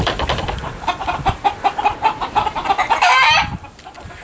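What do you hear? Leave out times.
Farmyard chickens calling: hens clucking, with roosters crowing several times.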